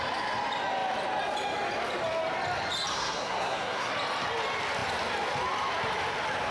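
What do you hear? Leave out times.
Basketball dribbled on a hardwood gym floor, heard against the steady chatter and shouting of a crowd in a large indoor arena.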